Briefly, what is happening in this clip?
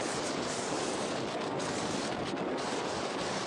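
Wind blowing across the camera microphone: a loud, steady rushing hiss.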